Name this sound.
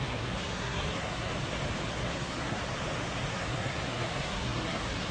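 waterfall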